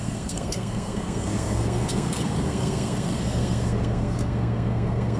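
Fishing boat's engine running steadily with a low hum, over wind and water noise.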